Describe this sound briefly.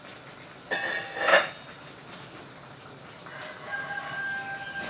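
A rooster crowing.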